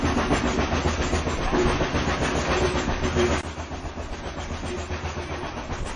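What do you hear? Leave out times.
Steam train running, a continuous dense rumble.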